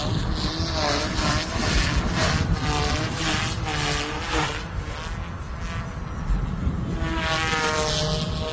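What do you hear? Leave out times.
Small electric RC helicopter in flight, its motor and rotor whining and buzzing, the pitch rising and falling as it is thrown through manoeuvres. Wind rumbles on the microphone underneath.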